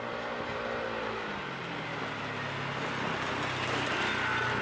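Urban road traffic: vehicle engines running steadily, with a vehicle passing close that rises to the loudest point about four seconds in.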